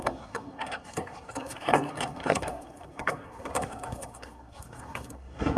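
Old carved wooden door being unlatched and pushed open: a string of irregular metallic clicks, rattles and knocks from its lock and fittings, with a louder knock near the end.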